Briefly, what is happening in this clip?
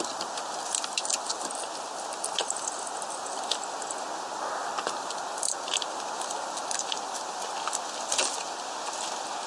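A hawfinch cracking and handling sunflower seeds on a tray feeder: irregular sharp clicks and taps of bill on seed and of seeds and husks on the tray, sometimes in quick runs of several.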